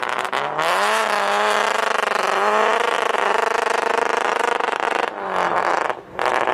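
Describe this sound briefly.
Honda CRX land-speed car accelerating hard away at full throttle, its engine note climbing in pitch through each gear and dropping back at every upshift, several times over.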